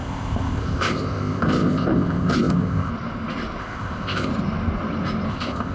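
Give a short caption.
Sentinel 0-6-0 diesel shunting locomotive running as it moves off hauling wagons, a steady engine sound.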